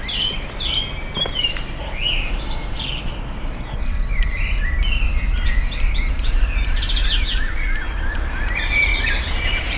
Soundscapes > Nature
English garden, early morning, spring, quiet, birds, dawn chorus
A large garden in Aylesbury, recorded at 5.08am on 30th March 2011. Peaceful, various birds.